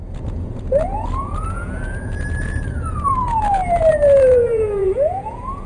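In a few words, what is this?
siren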